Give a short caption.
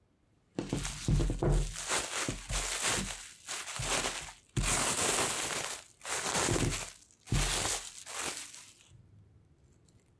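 Plastic cling film crinkling and rustling as it is handled around a block of tart dough.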